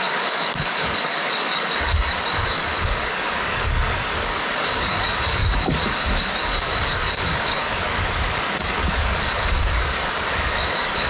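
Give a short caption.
Insects calling: a steady high whine and repeated trains of rapid chirps, with a few sharp clicks.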